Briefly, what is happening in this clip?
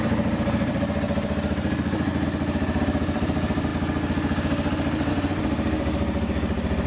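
A 2013 Arctic Cat Mud Pro 700 ATV engine, a single-cylinder four-stroke, running steadily as a running check of a salvage engine.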